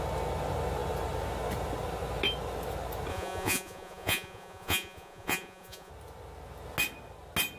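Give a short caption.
Hand hammer forging hot coil-spring steel on an anvil.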